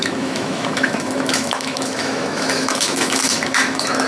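Scattered small clicks and crinkles of pastries being eaten: forks working through cake and touching plates, and a clear plastic pastry sleeve being handled. A steady low hum runs underneath.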